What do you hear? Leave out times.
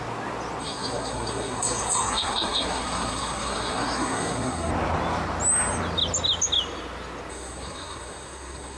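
European robin singing.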